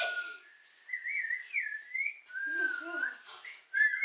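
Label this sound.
whistling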